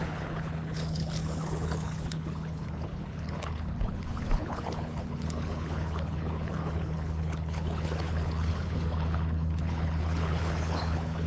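A boat's motor runs steadily with a low hum under a wash of noise. Two short knocks come about four seconds in.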